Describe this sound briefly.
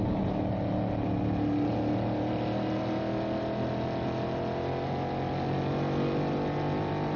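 Small-block V8 of a supermodified race car at racing speed, heard on board.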